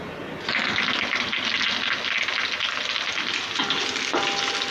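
Chopped garlic sizzling and crackling in hot oil in a metal wok, the crackle starting about a second in, while it is stirred with a wooden spatula; a brief knock near the middle.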